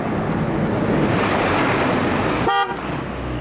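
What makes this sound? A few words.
car horn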